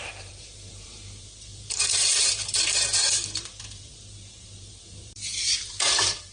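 Fenugreek seeds poured into a stainless steel pot, rattling and scattering on the metal for about two seconds. A second, shorter rattle follows with a sharp clink about five and a half seconds in.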